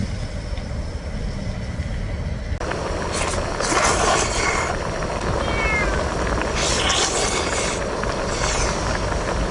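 A cat meowing several times over a steady low hum, the calls starting about three seconds in, one of them falling in pitch.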